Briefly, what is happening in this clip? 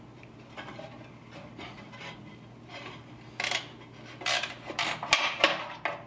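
A hand wrench clinking and scraping against the bolts and metal blower housing of an old oil burner as the bolts are worked loose.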